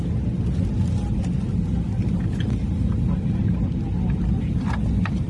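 Airliner cabin noise: the steady low rumble of the engines and airflow heard from a passenger seat, with a couple of faint clicks near the end.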